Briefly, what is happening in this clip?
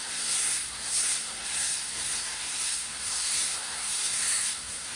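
A high-pressure washer jet spraying a van, a loud steady hiss that swells and fades several times as the spray sweeps across the panels.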